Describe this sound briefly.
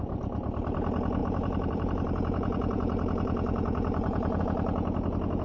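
Small tractor's engine running steadily while pulling a subsoiler through the soil.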